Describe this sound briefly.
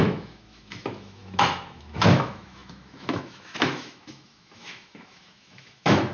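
Hard plastic Milwaukee Packout tool boxes being handled and set down: a string of separate knocks, clacks and short scrapes.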